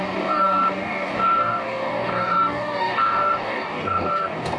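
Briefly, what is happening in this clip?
Case 580 backhoe loader's diesel engine running and changing speed as the machine works.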